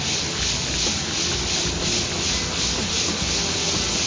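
Chorus of insects buzzing outdoors: a loud, high-pitched hiss that pulses about three times a second.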